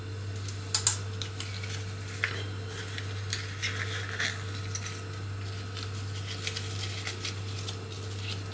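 A small plastic zip-lock bag crinkling and rustling as it is handled and opened, with a few sharp clicks, the loudest about a second in. A steady low hum runs underneath.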